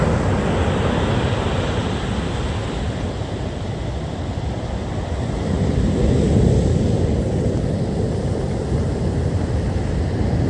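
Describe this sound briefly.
Heavy storm surf breaking and washing up the beach in a strong wind, with wind buffeting the microphone.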